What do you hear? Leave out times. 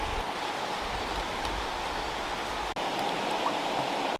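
Steady rush of flowing water from a stream, an even hiss with no pitch, broken by a few momentary dropouts.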